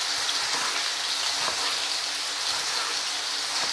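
Slices of Kasseler (smoked cured pork) frying in oil in a pan, a steady sizzle, with a few faint knife taps on a wooden chopping board as an onion is diced.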